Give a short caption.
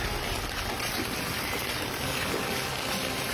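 Steady rushing of muddy floodwater flowing along a flooded lane and street.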